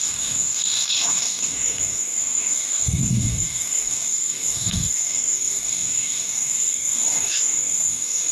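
Steady high-pitched chorus of night insects, crickets, with two dull low thumps a couple of seconds apart around the middle.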